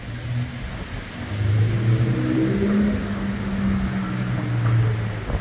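Bombardier Flexity 2 tram pulling away from a stop, its traction drive giving a steady low hum with a short rising whine about one and a half seconds in as it accelerates.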